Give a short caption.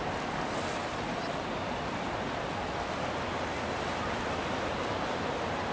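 Steady rushing of water and wind, with no clear pitch and no distinct events.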